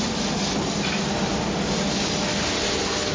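Steady machinery noise on a plastic injection-moulding shop floor: a continuous low hum under a hiss.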